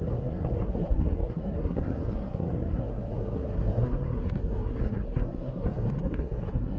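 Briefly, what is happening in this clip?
Wind buffeting the microphone of a handlebar-mounted camera on a road bike ridden fast, a steady heavy rumble with scattered light clicks and rattles.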